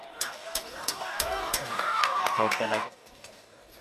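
Arena sound of a boxing bout: raised, shouting voices, one call held for about a second in the middle, over several sharp smacks of gloves landing in the first half. It quietens near the end.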